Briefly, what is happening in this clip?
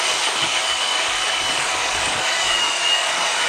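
Half-inch DeWalt drill turning a bucket mortar-mixer auger through sand-and-cement deck mud in a five-gallon bucket.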